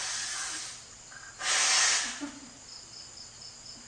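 A person taking a deep breath in and letting it out: two breathy rushes of about a second each, the second louder, as the patient breathes deeply for a stethoscope check of the lungs.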